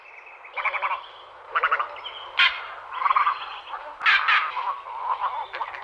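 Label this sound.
animal call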